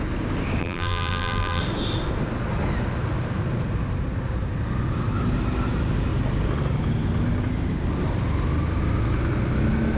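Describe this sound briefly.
Motorcycle ride through street traffic: steady engine and road rumble with wind on the helmet camera's microphone.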